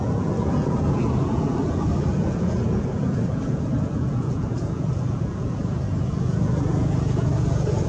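Steady low rumble of background motor noise, like road traffic, getting louder in the last few seconds.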